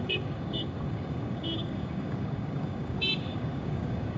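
Car horns giving short toots: several quick ones in the first two seconds and a louder one about three seconds in, over a steady rumble of traffic.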